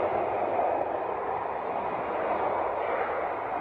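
Jet engines of an Airbus A320 rolling along the runway, a loud, steady roar.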